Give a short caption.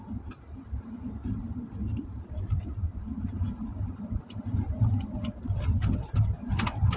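Road noise heard inside a moving car's cabin: a steady low rumble of engine and tyres.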